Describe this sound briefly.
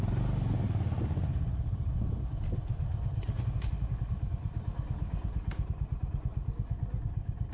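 Motorcycle engine running steadily while riding, heard from the bike, with a fast even pulsing low down.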